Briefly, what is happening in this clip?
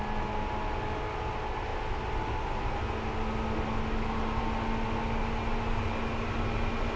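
Seibu 2000 series electric train running, heard from inside the car: a loud traction-motor whine of several tones rising slowly in pitch as the train gathers speed, over a steady rumble of wheels on rail.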